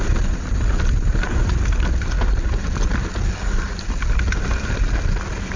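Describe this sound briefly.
Mountain bike ridden down a dirt trail: steady wind rumble on the helmet-camera microphone with tyre noise and a constant light rattle of the bike over rough ground.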